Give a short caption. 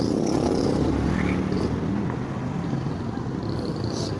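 A motor vehicle passing close by.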